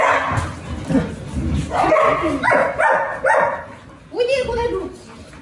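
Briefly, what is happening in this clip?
Large dog barking repeatedly, in short runs of two to four barks with pauses between.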